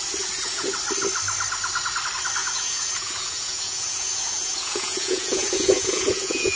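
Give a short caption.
Metal ladle clinking and scraping against an aluminium cooking pot while stirring.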